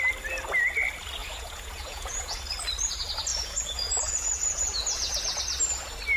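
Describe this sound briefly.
Birds singing.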